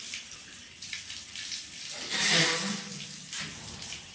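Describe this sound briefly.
Water running from a bathroom sink tap while a person washes his face under it.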